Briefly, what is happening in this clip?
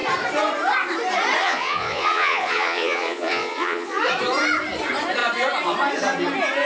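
A crowd of children all talking and calling out at once, a dense, unbroken babble of many high young voices.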